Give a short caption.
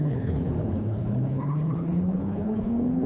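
Red Toyota Supra's engine heard from outside the car, its note rising and falling with the throttle.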